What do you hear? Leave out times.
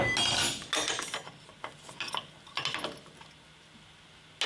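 Screwdriver prying rusty brake shoes and their return springs off a Yanmar tractor's cast brake cover: a series of separate metallic clinks and clanks, some ringing briefly, as the springs snap loose and the shoes are lifted off.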